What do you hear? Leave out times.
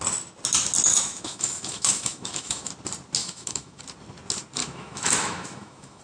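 Hands handling a plastic-wrapped art brush pack and marker pens.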